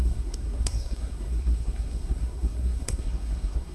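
A few faint computer mouse clicks, three in the first second and one about three seconds in, over a low steady hum.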